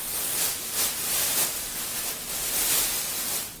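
Thin plastic shopping bags rustling and crinkling in irregular swells as an item is dug out of them.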